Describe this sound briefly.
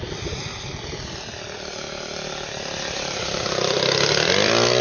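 Saito 180 four-stroke engine of a 1/5-scale Waco biplane flying past.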